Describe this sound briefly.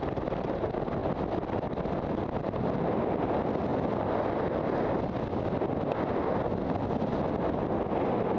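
Steady wind rushing over the camera microphone as a skydiver descends under an open parachute canopy.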